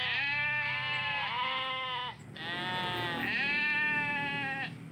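Goat kid bleating: two long, wavering calls back to back, the second a little louder.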